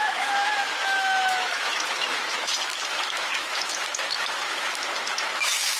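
Steady rain falling on a pond and the leaves around it, a dense even patter. About five and a half seconds in it gives way to a brighter, louder hiss of bori (sun-dried lentil dumplings) frying in oil in a wok.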